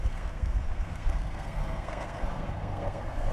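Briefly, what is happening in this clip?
Bobcat S740 skid-steer loader's diesel engine running under load as the machine drives and turns, its pitch rising and falling with the throttle.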